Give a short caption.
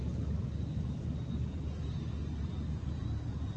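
Steady low outdoor rumble of background noise, with a thin, high, steady whine above it.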